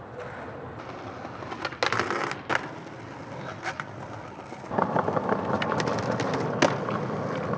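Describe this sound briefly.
Skateboard on concrete: a few sharp pops and clacks of the board.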